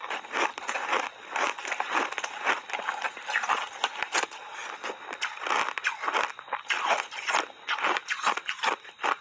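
Close-up crunching and chewing of thin ice chips made with milk and dusted with matcha powder: a continuous run of quick, crisp crunches, several a second.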